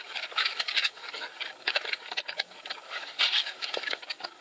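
Hands handling parts of a disassembled keyboard, setting the small controller circuit board into the plastic case. Irregular light plastic clicks, taps and scrapes, loudest just after the start and again about three and a half seconds in.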